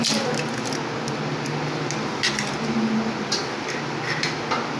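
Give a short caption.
Sharp taps and clicks as an egg is cracked and its shell broken open by hand over a bowl, with a few knocks against the bowl, over a faint low steady hum.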